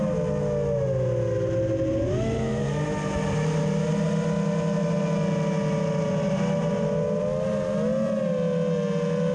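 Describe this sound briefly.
Brushless motors and propellers of a 5-inch FPV quadcopter whining, the pitch sliding up and down with the throttle.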